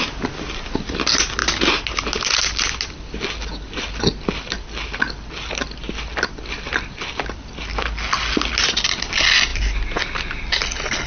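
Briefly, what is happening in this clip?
Crunching bites and chewing of KitKat chocolate wafer.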